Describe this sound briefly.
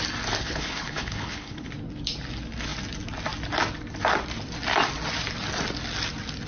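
Foil wrapping crinkling and rustling as it is handled, cut and pulled open, with a scattering of sharp crackles.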